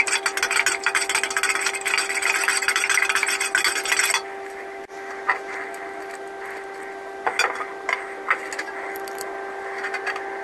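A metal spoon stirring table salt into water in an enamel tray to make an electrolyte: rapid scraping and clinking for about four seconds that stops abruptly. Then a few light clicks and taps as metal rods and alligator clips are handled, over a faint steady hum.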